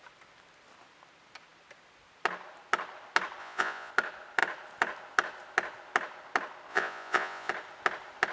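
Rapid, evenly spaced blows on wood, like chopping with a hatchet, about two and a half strikes a second. They start about two seconds in, after a few lighter taps, and stop just before the end.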